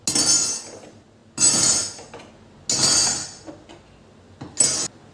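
Kitchenware clattering on a stone counter: four short, sharp clatters a second or so apart.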